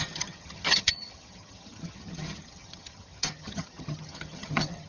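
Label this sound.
grill tongs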